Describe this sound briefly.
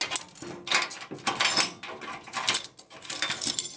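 Small loose steel parts (short rods, flat bar stock and thin plates) clinking and rattling as they are lifted out of a toolbox drawer and set down.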